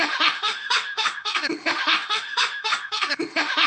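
Hearty, loud laughter: a rapid, unbroken run of voiced bursts, about five a second.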